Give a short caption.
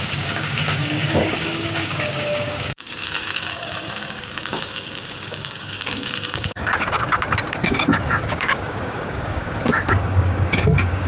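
Food sizzling steadily in pans on a gas stove.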